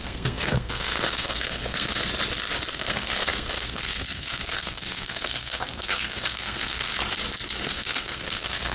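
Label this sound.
plastic packaging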